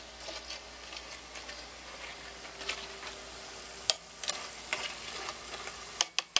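Tortilla chips sizzling and crackling in hot oil in a deep fryer basket, with scattered sharp clicks and a quick run of four near the end.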